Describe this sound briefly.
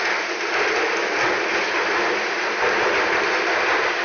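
Underground ore-handling machinery running: broken gold ore moving along conveyors and chutes, a loud, steady mechanical din.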